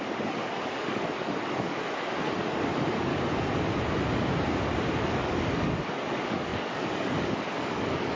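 Large ocean waves breaking and whitewater washing in, a steady unbroken noise of heavy surf. Wind on the microphone adds uneven low rumbles.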